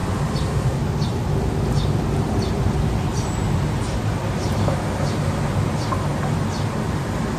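Short high chirps repeating about every two-thirds of a second from a small calling animal, over a steady low outdoor rumble.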